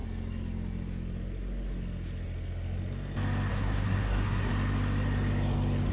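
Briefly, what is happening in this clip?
Tractor engine running steadily.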